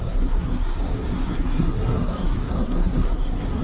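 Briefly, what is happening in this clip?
Cabin drone of a 2025 Ram 1500 pickup with the 3.0 L Hurricane twin-turbo inline-six at highway speed: steady engine and tyre noise on a wet road.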